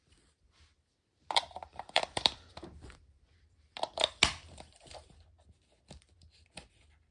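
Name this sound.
battery compartment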